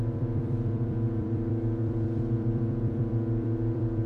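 Pipe organ holding a steady chord of several low and middle notes. The close tones beat against each other, giving a continuous wavering pulse.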